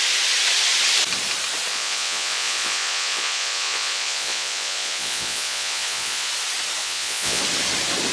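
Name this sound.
water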